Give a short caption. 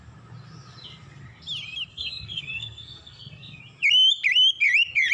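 Oriental magpie-robin singing in full voice.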